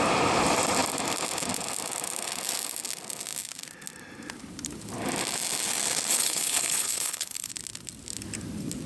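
Smouldering campfire log crackling, with many sharp pops as a metal poker prods it. Under the pops, a rushing noise swells and fades three times.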